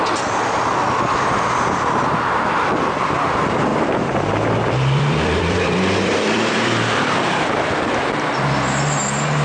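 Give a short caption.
Hyundai Super Aero City city bus pulling away from the stop over steady street traffic noise.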